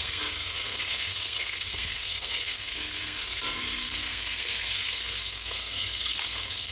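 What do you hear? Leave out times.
Pointed gourds (parwal) frying in hot oil in a steel kadai.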